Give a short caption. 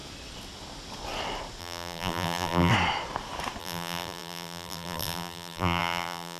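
Footsteps and rustling in dry leaf litter.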